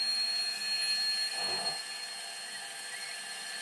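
Stepper motors of a 3D-printed roll-over-azimuth antenna positioner whining at a steady high pitch as they turn the antenna arms. The whine sweeps up just after the start and then holds steady.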